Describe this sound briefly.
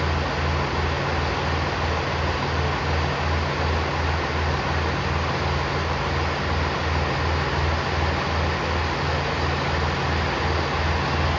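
Diesel train engine idling with a steady low throb that holds unchanged throughout.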